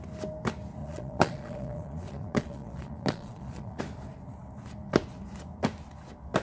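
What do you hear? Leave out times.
A tarot deck being shuffled by hand.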